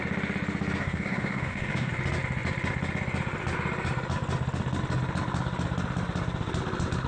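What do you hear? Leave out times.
Villiers Mk 10 single-cylinder two-stroke stationary engine running steadily at a fast even firing beat.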